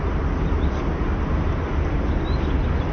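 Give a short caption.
Outdoor walking ambience: a steady hiss of distant city noise under slow footsteps on a wet paved walkway, with a few faint bird chirps.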